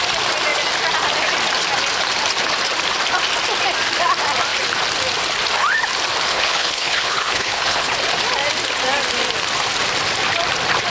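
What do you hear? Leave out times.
A dense crowd of koi churning the pond surface, a steady splashing patter of water like rain that runs on without a break.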